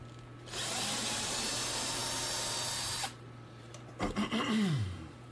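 Cordless drill-driver running steadily for about two and a half seconds, then stopping abruptly, as it backs a screw out of a bass guitar's bridge.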